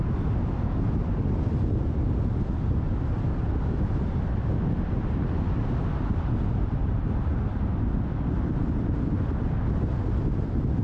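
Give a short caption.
Kia Cerato driving at a steady speed: a continuous low rumble of road and tyre noise, with wind buffeting the GoPro's microphone.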